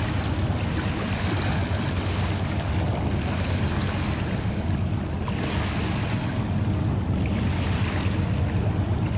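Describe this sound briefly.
Steady low rumble of a distant BNSF autorack freight train rolling by, mixed with a hiss of wind that swells and fades.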